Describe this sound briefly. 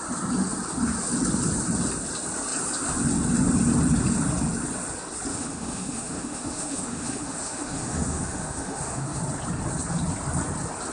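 Heavy rain falling in a thunderstorm, a steady hiss.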